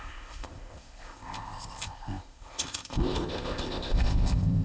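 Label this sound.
car engine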